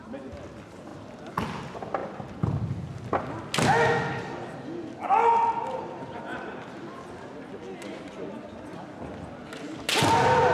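Kendo players' kiai: loud drawn-out shouts, three of them (about 3.5 s in, about 5.5 s in and near the end), with a few sharp knocks of shinai or stamping feet on the wooden floor before them.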